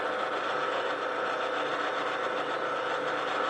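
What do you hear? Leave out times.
Central Machinery metal lathe running steadily, its motor and gear train whining, while a twist drill in the tailstock chuck bores into the spinning metal workpiece and peels off a long spiral chip.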